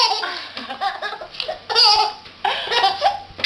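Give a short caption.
A baby and a woman laughing in repeated bursts.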